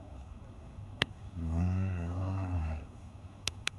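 A man's low wordless hum, about a second and a half long, with a sharp click before it and two quick clicks near the end.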